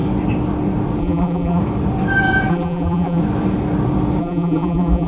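Steady rumble of an SMRT Circle Line Alstom Metropolis C830C metro train, heard from inside the carriage, with a constant hum. A brief higher tone about halfway through.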